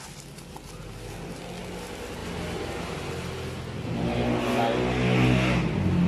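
A road vehicle on the highway passing by, its engine and tyre noise swelling steadily and loudest near the end.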